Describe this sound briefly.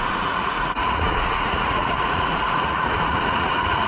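Steady drone of a boat engine under way, with wind and water noise.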